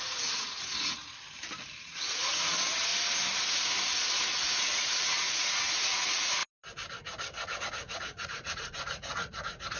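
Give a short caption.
An angle grinder with a sanding disc runs against a wooden axe handle.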